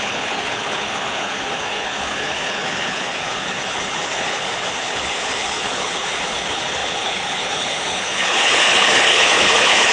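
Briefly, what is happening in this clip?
Jet aircraft engines running, a steady whine over a loud rush.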